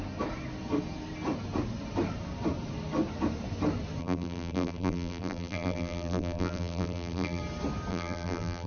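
Narrow-gauge Rio Grande 340 steam locomotive, a 2-8-0, chuffing steadily at about three exhaust beats a second with a steam hiss as it pulls its train past.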